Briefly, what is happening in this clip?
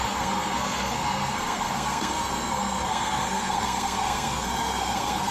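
Handheld gas torch on a canister burning with a steady hissing flame, playing on a copper pipe joint of a refrigerator compressor.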